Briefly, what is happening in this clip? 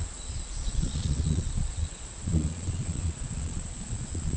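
Steady high-pitched insect drone over a fluctuating low rumble on the microphone.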